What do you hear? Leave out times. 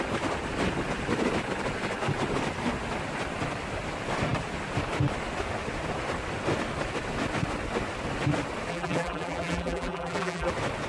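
Strings of firecrackers going off up close: a dense, continuous rapid crackle of small bangs, with scattered louder pops.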